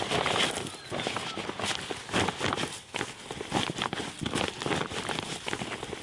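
Thin plastic sheeting crinkling and rustling in irregular crackles as a homemade plastic shelter on bamboo stakes is slid down over a tomato seedling, with straw mulch rustling under it.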